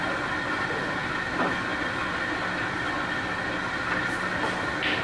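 A steady mechanical drone of room noise, with a faint click about one and a half seconds in and another near the end.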